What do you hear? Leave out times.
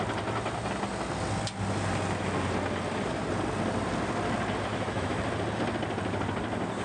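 Liebherr R 926 crawler excavator's diesel engine running under changing load as it digs and swings.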